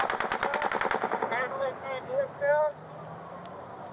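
A long burst of rapid gunfire from a distant elevated shooter, about ten shots a second, heard as fully automatic fire; it stops about a second in. A raised voice follows briefly.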